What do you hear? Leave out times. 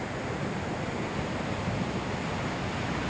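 Sea surf breaking and washing up a sandy beach.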